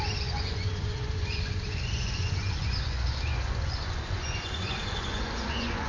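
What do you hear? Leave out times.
Small birds chirping and twittering, many short calls overlapping, over a steady low rumble.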